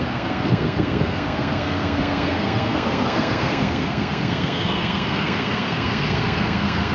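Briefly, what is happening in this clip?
City street traffic.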